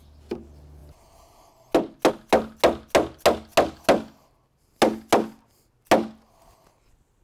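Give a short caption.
A mallet striking the plastic sections of a pool step to knock them together: two single knocks.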